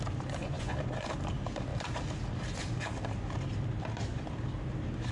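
About half a dozen sharp clicks and light knocks, spaced irregularly, from parts and packaging being handled during an oil filter change. Under them runs a steady low hum.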